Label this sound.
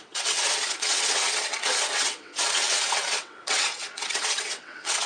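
aluminium foil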